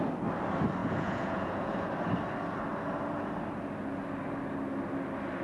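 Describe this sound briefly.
Diesel double-decker buses running and passing by along a street, with engine drone and the rush of other traffic swelling and fading as vehicles go past.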